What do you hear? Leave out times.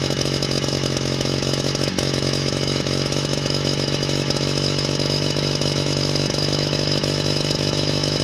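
Small engine of a Victa backpack power sprayer being started: a few clicks and a short pull of the starter cord.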